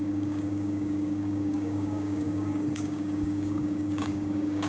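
A steady machine hum on one constant pitch with a low drone beneath, switching off abruptly near the end, with a few sharp crunches of cucumber being chewed over it in the second half.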